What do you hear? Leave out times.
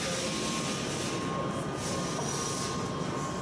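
Factory-hall machinery noise: a steady high whine.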